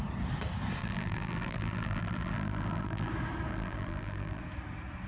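Road traffic going past: a vehicle's rumble swells over the first couple of seconds and fades. A few light sharp clicks sound over it.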